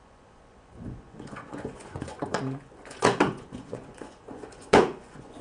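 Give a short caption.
A small cardboard box being handled and opened by hand: a string of irregular knocks, scrapes and rustles.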